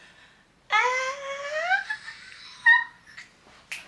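A woman's voice giving a long rising squeal, followed by a short vocal sound about two seconds later and a brief click near the end.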